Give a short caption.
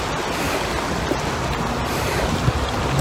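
A steady, faint rush of wind on the microphone and flowing river water, with a few soft knocks.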